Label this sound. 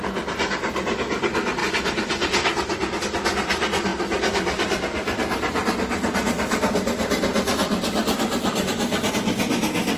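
steam train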